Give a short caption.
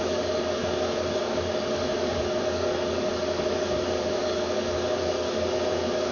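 A steady machine hum with a couple of fixed tones runs throughout.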